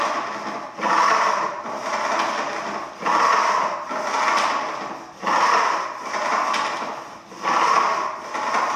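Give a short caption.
Cable machine's pulley and weight stack working through glute kickback reps.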